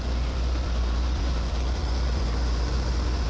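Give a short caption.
A vehicle engine idling: a steady low hum that holds unchanged throughout.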